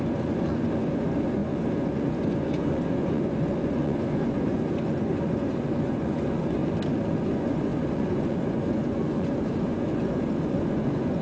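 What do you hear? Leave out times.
Airbus A320 on its takeoff roll heard from inside the passenger cabin: a loud, steady roar of the jet engines at takeoff power, with no change in level.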